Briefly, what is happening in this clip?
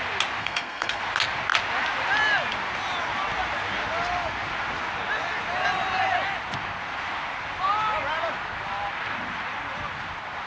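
Soccer-match sound from across the field: scattered distant shouts and calls from players and spectators over a steady hiss.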